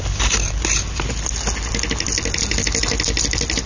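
A thin jet of water spraying and splashing onto a crystal cluster and the dirt around it, a fast patter of drops, after a few light scrapes and clicks of a metal digging tool.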